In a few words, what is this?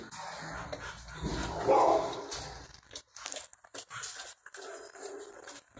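dog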